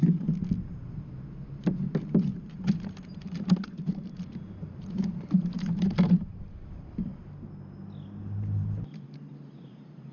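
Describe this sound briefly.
Handling noise as a smallmouth bass is landed and unhooked in a kayak. A steady low hum runs under scattered faint clicks.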